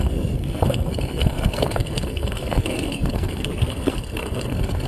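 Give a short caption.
Mountain bike rolling fast down a dirt trail: tyres running over dirt, with the bike's chain and parts rattling and clicking over bumps. A constant low rumble of wind buffets the camera microphone.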